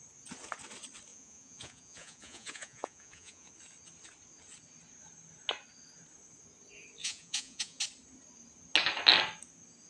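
Scattered small clicks and taps of handling, with a quick run of four sharp clicks about seven and a half seconds in and a louder brief rustle about nine and a half seconds in, over a steady high insect chirring.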